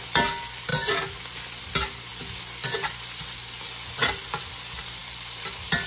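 Chopped bacon, garlic and rosemary sizzling in a hot cast iron skillet, with a steady hiss. A metal utensil scrapes and knocks against the pan at irregular intervals, about once a second, as the food is stirred.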